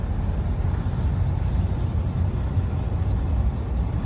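Semi-truck diesel engine idling with a steady low rumble.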